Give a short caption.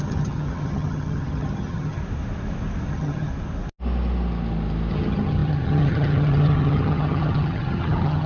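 Steady low rumble of road and engine noise inside a moving car.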